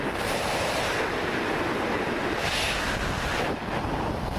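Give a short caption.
Loud, steady rush of airflow over the microphone of a camera worn by a wingsuit flyer in flight. The hiss swells and eases several times.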